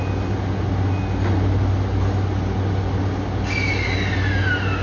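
Electric commuter train at the station: a steady low rumble, then from about three and a half seconds in a whine that glides steadily down in pitch.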